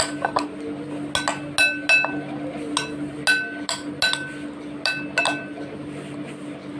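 Metal spoon clinking against a glass bowl while stirring boiled corn kernels: about a dozen sharp, ringing clinks at irregular intervals.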